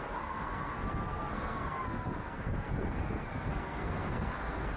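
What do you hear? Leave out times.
Steady city street traffic noise.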